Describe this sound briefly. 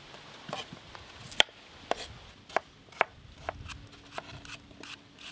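Apples being peeled with hand vegetable peelers.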